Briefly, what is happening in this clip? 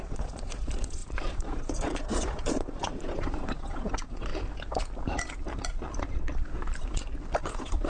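Close-miked wet chewing and smacking of braised pork skin and glass noodles, a dense run of sticky clicks and squelches, with occasional sharper clicks from chopsticks and the metal pot.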